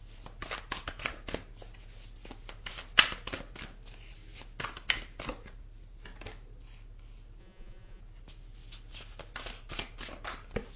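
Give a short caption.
A deck of tarot cards being shuffled by hand: four bursts of quick, papery clicks with short pauses between them, over a low steady hum.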